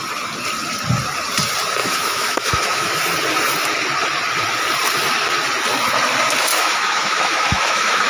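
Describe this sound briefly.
Steady rush of flowing river water, growing a little louder.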